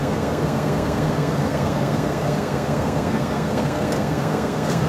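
Steady low mechanical hum and hiss with a few faint, light clicks near the end as a small plastic vacuum T-fitting is handled.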